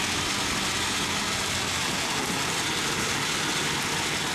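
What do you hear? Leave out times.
Massey tractor engine running steadily while towing, with a dense rushing noise over it.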